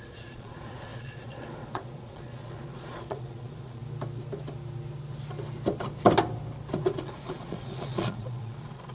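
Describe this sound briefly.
Work on an excavator's spin-on fuel filter and water separator.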